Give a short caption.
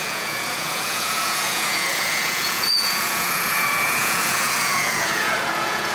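Diesel locomotive engine running as the train approaches slowly, working hard enough to belch thick black smoke, with a whine that rises and falls in pitch.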